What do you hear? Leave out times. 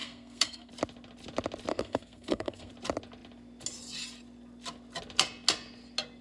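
Slotted spatula knocking and scraping against a stainless steel skillet, chopping up raw ground turkey and onion. Irregular sharp knocks come in quick flurries.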